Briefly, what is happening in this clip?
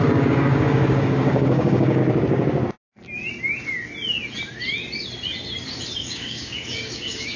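Motor vehicle passing close by on the road.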